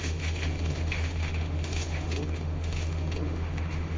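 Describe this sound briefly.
A steady low drone with a softer, pulsing tone above it, overlaid with scattered light clicks and crackles.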